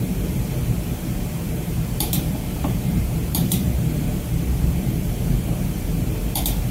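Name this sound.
computer mouse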